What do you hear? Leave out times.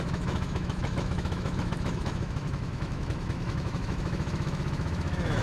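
Small go-kart engine running steadily at a constant speed.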